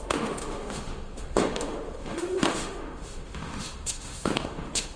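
Tennis ball being hit back and forth with racquets, among them an extended Yonex V Core Pro, and bouncing on a hard court: sharp pops every second or two, echoing in a large indoor hall.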